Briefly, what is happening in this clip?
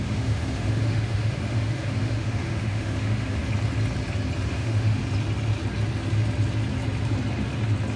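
Stir-frying in a wok: vegetables and pork pieces sizzling in hot oil while a steel ladle stirs and scrapes against the pan.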